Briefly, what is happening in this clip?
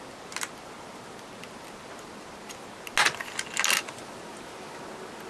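Small screwdriver tip clicking and scraping against a surface-mount chip and circuit board while prying at the heated chip. There are a few sharp isolated clicks.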